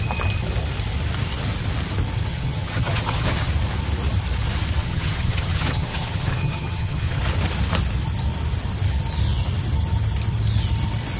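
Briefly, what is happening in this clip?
Steady, high-pitched insect chorus.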